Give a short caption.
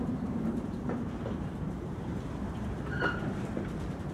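Freight hopper wagons rolling slowly along the track, pushed by a diesel shunting locomotive.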